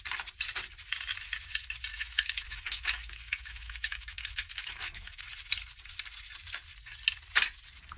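Toothbrushes scrubbing plastic and metal model car parts in tubs of soapy water: a rapid wet scratching with many small clicks. There is a sharper knock about seven and a half seconds in, and the scrubbing stops near the end.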